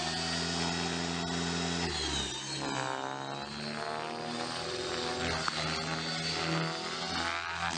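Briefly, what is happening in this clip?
Align T-Rex 600E electric RC helicopter.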